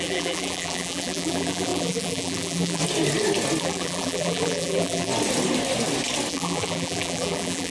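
Steady rain falling, an even hiss with scattered small drip ticks, with people's voices talking underneath.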